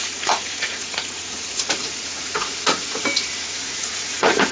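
Chicken and onions sautéing with a faint steady sizzle in a non-stick frying pan, stirred with a black plastic spatula that knocks against the pan now and then. Near the end comes a quick run of four knocks, the loudest sounds.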